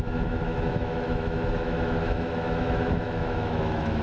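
Twin outboard motors on a Shark Cat running hard at planing speed, a steady drone that shifts slightly in pitch, over a low rush of wake and water.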